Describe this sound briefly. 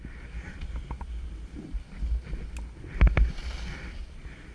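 Skis hissing as they slide through deep soft snow, with wind buffeting the microphone. Scattered sharp clicks and knocks come through.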